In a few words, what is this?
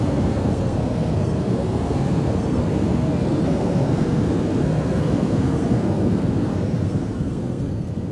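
surf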